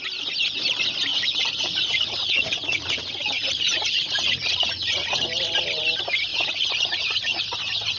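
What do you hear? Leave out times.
A flock of young chickens peeping without a break, many short high-pitched calls overlapping into a steady chatter.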